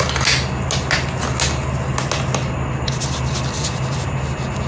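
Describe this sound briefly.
Paintbrush stroking and dabbing on watercolour paper.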